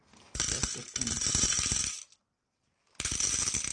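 Dry popcorn kernels poured from a bag into the metal chamber of a hot-air popcorn maker, a dense clatter of hard kernels rattling onto metal. It starts about half a second in, breaks off for about a second near the middle, then goes on.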